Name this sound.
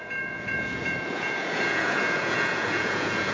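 train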